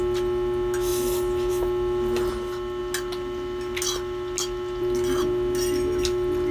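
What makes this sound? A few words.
hum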